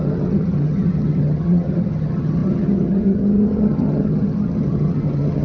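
Ferrari 458 Speciale's naturally aspirated V8 heard from inside the cabin, pulling hard through a corner at fairly steady revs, with a small drop in pitch about five seconds in.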